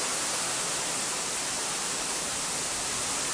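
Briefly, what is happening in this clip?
Heavy rain pouring down, a loud, steady hiss.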